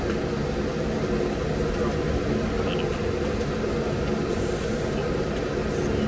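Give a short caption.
Fokker 50 turboprop engine running at the stand, heard from the flight deck during engine start.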